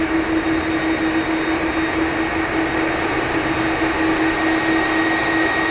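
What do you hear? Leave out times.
Airbus A330-300's twin turbofan engines at low taxi power: a steady jet hum with a high whine, growing louder as the airliner taxis toward the listener.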